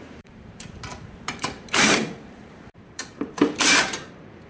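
Cordless impact driver run in short bursts, backing screws out of a mini excavator's sheet-metal panel, with two longer, louder bursts about 2 and 4 seconds in and a few brief ones between.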